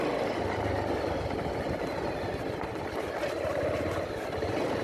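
Motorbike engine running while riding along a road, a steady blend of engine and road noise, with one brief click a little under three seconds in.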